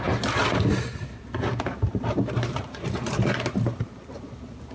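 Loose insulated wires of a Subaru wiring harness rustling, scraping and clicking as they are sorted and pulled apart by hand, in short irregular bursts.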